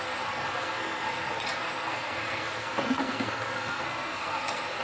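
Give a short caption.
Gas burner running with a loud, steady roar under a steel wok, with a few scattered metal clinks and scrapes of a spatula and ladle against the wok.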